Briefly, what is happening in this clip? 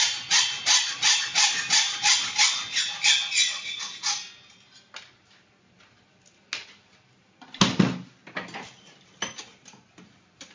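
Steel cable tray being shifted and clamped in a bench vise, with scattered metal knocks and rubbing.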